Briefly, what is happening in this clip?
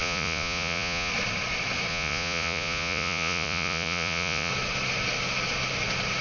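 Iseki TJV semi-crawler tractor running along a road, its diesel engine droning steadily together with a constant higher whine from the drivetrain and half-track crawlers, a crawler noise that the owner finds a little worrying.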